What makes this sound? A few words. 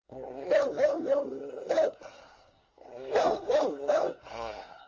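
dog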